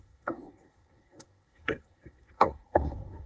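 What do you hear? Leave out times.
Plastic fuel filter housing cap handled in gloved hands: light rubbing over a low rumble.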